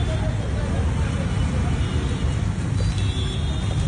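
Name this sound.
spoon and bowl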